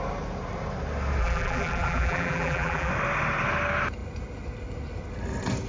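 Road traffic: a vehicle driving past with a low engine and tyre rumble that swells and then cuts off suddenly, leaving a quieter street background with a single sharp click.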